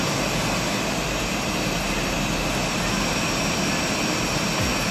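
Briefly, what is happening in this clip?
Hot air rework gun blowing a steady rush of air with a thin high-pitched whine in it. It is heating a shorted surface-mount capacitor on an LED TV's T-con board so the part can be desoldered and pulled off with tweezers.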